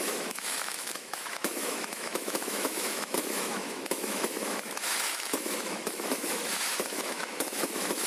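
Aerial fireworks going off overhead: a dense, continuous crackle broken by many sharp bangs and pops, starting abruptly just after the beginning.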